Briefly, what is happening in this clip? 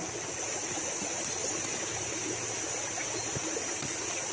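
Sharp knocks of a machete blade striking the spiky husk of a fallen durian to open it.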